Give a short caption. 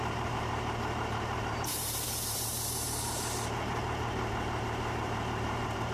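Cummins N14 six-cylinder diesel of a Freightliner FLD120 dump truck idling steadily.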